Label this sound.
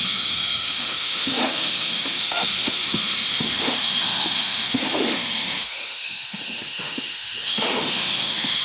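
shovel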